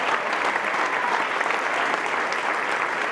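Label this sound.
applause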